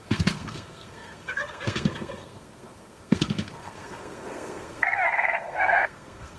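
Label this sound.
wild turkey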